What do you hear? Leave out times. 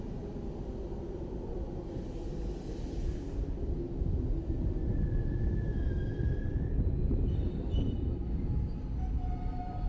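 Tobu 6050 series electric train approaching and pulling into the platform, growing steadily louder with the rumble of wheels on rail and a motor whine that shifts in pitch.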